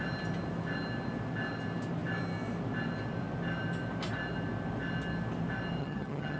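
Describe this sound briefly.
NJ Transit Multilevel double-deck passenger coaches rolling slowly past alongside the platform, a steady rumble with wheels clicking over the rail joints and a few short high wheel squeals.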